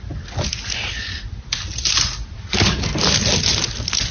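Costume jewelry being handled: metal chains and beads rustling and clinking against each other as a tangled bunch is picked up. Soft at first, busier in the second half, with one sharp clink near the end.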